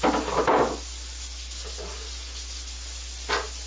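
Kitchen faucet running into the sink while a cutting board is rinsed and rubbed clean under it, with a louder burst of scrubbing and knocking about half a second in and a brief one near the end.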